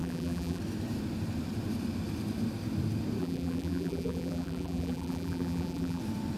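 Steady low rumble of engine and airflow noise inside an Airbus A380's cabin during its descent. About three and a half seconds in, a thin whine rises in pitch and then holds at one steady note.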